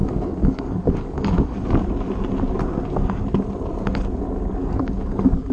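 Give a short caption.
Rock Machine Blizzard 50 mountain bike ridden over a bumpy dirt trail: knobby tyres rolling and crunching over the ground, with frequent rattles and knocks from the bike, and wind on the microphone.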